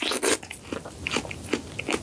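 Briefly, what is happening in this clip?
Close-miked biting and chewing of a large fresh strawberry with whipped cream.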